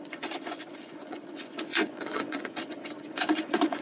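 Small hardware and a strap being handled against a plastic tackle crate while a support strap is fitted: scattered light clicks and rattles, with one sharp click about two seconds in and a cluster of clicks near the end.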